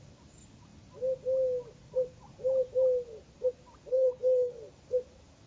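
A dove cooing in three-note phrases, the middle note longest, repeated about every second and a half, starting about a second in.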